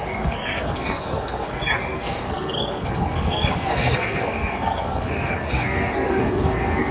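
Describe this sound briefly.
Small birds chirping.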